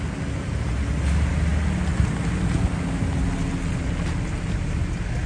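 Nissan Patrol 4x4 driving slowly past on a wet gravel track: low engine hum and tyres on wet gravel, strongest as it passes about a second or two in, over a steady hiss.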